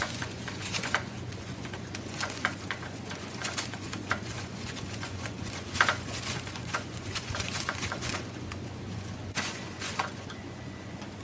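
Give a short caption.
Budgerigar chewing and tearing at a toy of shredded strips: faint, irregular crinkling and rustling in short bursts, with small clicks.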